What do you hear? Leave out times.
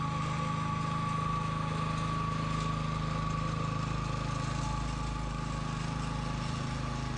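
Small petrol engine of a Hulk 1 walk-behind motor cultivator running steadily while plowing, with a steady high tone above the engine hum.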